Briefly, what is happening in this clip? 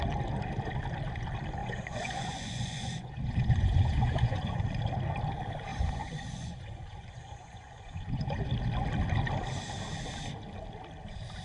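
Scuba regulator breathing heard underwater.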